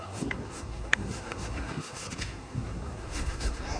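Pencil scratching on sketchbook paper in short shading strokes, coming at irregular intervals.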